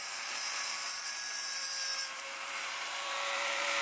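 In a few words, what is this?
rotary tool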